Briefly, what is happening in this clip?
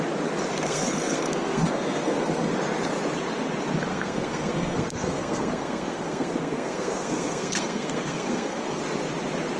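Shallow river running over a stony riffle: a steady rush of flowing water, with a few faint clicks.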